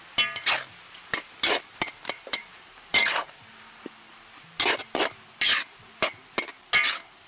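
Long-handled metal spatula scraping and turning fried rice with chilies and chives in a large steel wok, in short, sharp strokes about once or twice a second over a steady frying hiss.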